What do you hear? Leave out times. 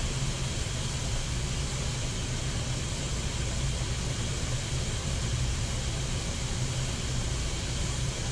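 Tempura-battered shrimp deep-frying in the oil of an electric deep fryer: a steady sizzling hiss over a steady low hum.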